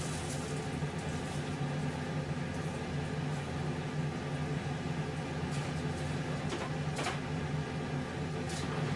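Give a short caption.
Steady low electrical hum of a running kitchen appliance.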